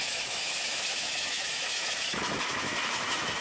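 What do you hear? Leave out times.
NSW C36-class steam locomotive 3642 running with its train, heard from alongside as a steady loud rush of exhaust and wheels on the rails.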